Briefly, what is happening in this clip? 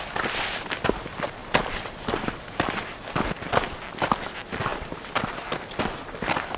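Water trickling and dripping off a seeping rock face in a steady splashing hiss.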